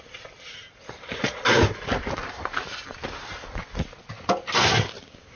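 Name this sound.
impact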